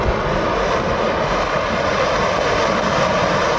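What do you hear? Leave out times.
Cock Brand Rang Barat flower pot (anar) firework fountain burning, a steady rushing hiss of spraying sparks that grows slightly louder.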